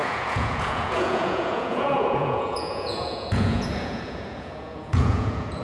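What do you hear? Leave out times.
A basketball bouncing on a hardwood gym floor in irregular thuds, with indistinct voices echoing in the large indoor hall.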